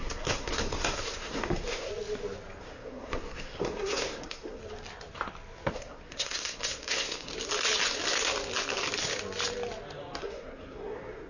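Plastic shrink wrap crinkling and tearing as it is stripped off a cardboard box of trading cards, in irregular bursts, loudest from about six and a half to eight and a half seconds in.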